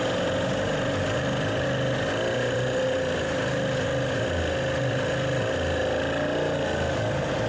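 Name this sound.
outboard motor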